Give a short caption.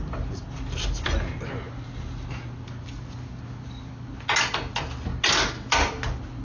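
Metal clanks and knocks from a leaf spring and its shackle being worked into the frame hanger by hand.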